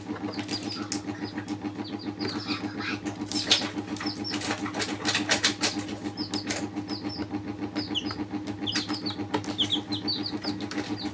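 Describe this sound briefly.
Baby chicks peeping over and over, many short high falling cheeps overlapping, with scattered sharp taps on the plastic basin.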